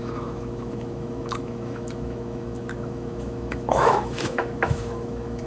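A person chewing a bite of fish, with a few faint mouth clicks, and a short louder noise about four seconds in.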